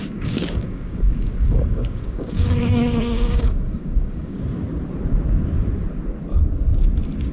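A bee buzzing in flight close by: a pitched hum lasting about a second, about two and a half seconds in, over a low rumble.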